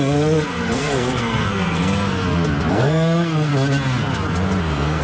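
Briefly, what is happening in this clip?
Dirt-bike engine revved up and down in quick throttle blips.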